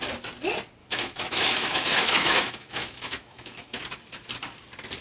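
Gift-wrapping paper crinkling and tearing as a present is unwrapped by hand, a dense crackle that is loudest from about one to two and a half seconds in, then fainter rustling.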